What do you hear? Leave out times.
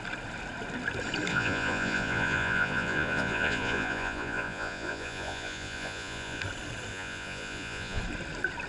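Muffled underwater ambience heard through a camera's waterproof housing.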